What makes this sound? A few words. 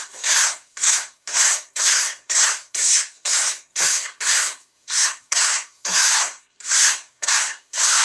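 plaster trowel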